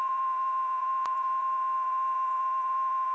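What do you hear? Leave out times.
NOAA Weather Radio warning alarm tone, a single steady beep near 1 kHz that starts abruptly and holds unbroken, coming through the speaker of a WeatherX emergency weather radio. It is the alert signal that a severe thunderstorm warning broadcast follows.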